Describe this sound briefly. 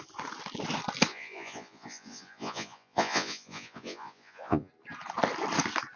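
Cardboard box of trading cards and its wrapping rustling and crinkling in the hands in irregular scratchy bursts as the box is turned over and its lid opened.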